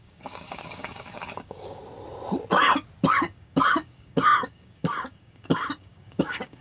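Water bong bubbling as smoke is drawn through it, then a coughing fit after the hit: about eight hard coughs in a row, starting about two and a half seconds in.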